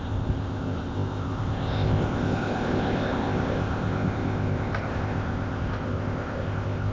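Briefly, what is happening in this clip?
Steady hum of a nearby car engine.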